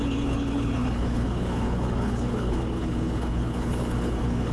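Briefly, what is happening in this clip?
Steady in-cabin drone of a 1990 Toyota 4Runner's 3.0 V6 and its tyres on a snow-covered road, with the heater blower on high, which makes it loud.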